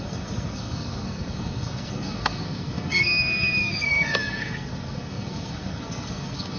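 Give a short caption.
Outdoor ambience.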